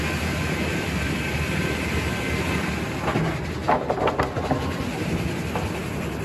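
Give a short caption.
Circular sawmill head saw cutting a white oak log as the carriage feeds it past the blade.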